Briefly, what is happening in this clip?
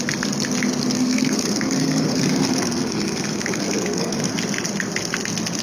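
Jet of water from a small 12-volt DC brew pump spattering onto pavement: a steady, crackling patter like rain.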